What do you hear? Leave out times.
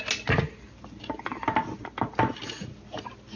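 Scattered sharp plastic clicks and knocks from handling a mini chopper's lid and bowl.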